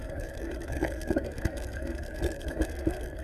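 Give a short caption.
Mountain bike rolling over a stony gravel track: wind rumbling on the bike-mounted camera's microphone and a steady rolling hum.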